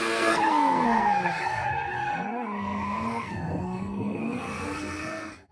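Drift car sliding, its tyres squealing and skidding while the engine revs fall and then climb again with the throttle. The sound breaks off for an instant near the end.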